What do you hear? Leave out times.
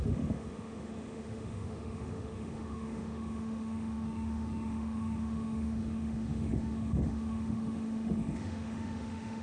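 A steady low mechanical hum, with wind gusting against the microphone a few times.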